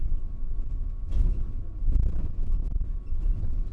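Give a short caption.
City bus heard from inside at the front while driving.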